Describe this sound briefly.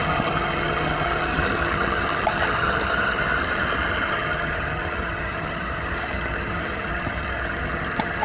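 Small outboard motor on an inflatable boat running steadily under way, a constant engine hum.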